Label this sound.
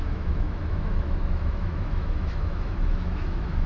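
rifle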